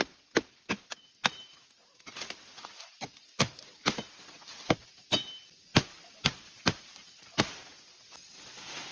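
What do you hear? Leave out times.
Machete chopping into the branches of a fallen tree.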